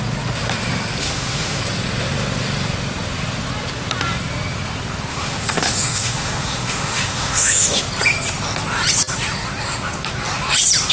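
Short, high-pitched animal squeaks and chirps, many sliding down in pitch, starting about halfway in and coming louder and thicker near the end, over a steady low rumble.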